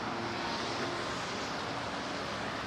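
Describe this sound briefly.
Busy road traffic: a steady rush of engine and tyre noise.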